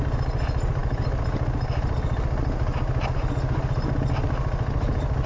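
Motorcycle engine running steadily at low speed on a rough dirt track, with a fast, even low pulse, and a few sharp knocks and rattles from the bike going over the rough ground.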